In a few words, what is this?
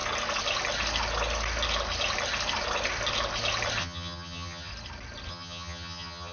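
water tap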